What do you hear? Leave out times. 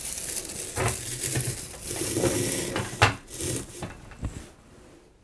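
Dry, crumbly guelder-rose flowers rustling and crackling as they are scooped by hand off parchment-lined baking trays into a glass jar and pressed down, in several bouts with short pauses between.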